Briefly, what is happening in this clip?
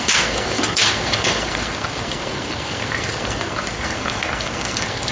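Gasoline pouring from a plastic gas can into a small tiller's fuel tank.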